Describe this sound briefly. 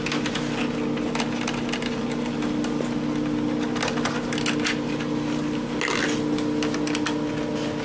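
Scattered light clicks and taps of a hand Torx screwdriver, small screws and plastic body panels being handled on a BMW R1250RT.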